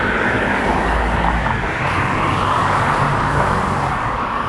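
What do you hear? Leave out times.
A car driving past on the street.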